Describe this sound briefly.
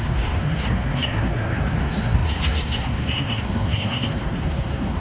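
Insects calling in a steady, high-pitched drone, with short pulsed chirring bursts coming and going several times, over a low background rumble.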